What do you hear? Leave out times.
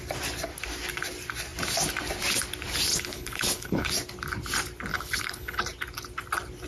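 A cat licking churu paste from a ceramic bowl: a run of quiet, quick, wet licking clicks.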